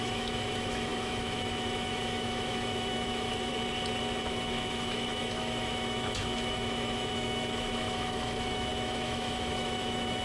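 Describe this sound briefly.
Steady electrical hum made of several constant tones, with a few faint clicks.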